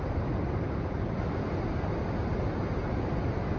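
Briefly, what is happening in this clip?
River water rushing, a steady, unchanging rush of flowing water.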